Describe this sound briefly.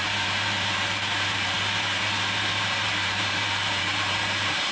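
Hoover Dynamic Rapid 14 washing machine taking in water for the final rinse: a steady rush and hiss of inflowing water with a constant low hum.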